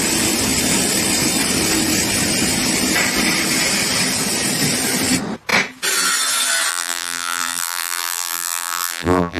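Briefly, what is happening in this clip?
A run of metal-restoration sounds.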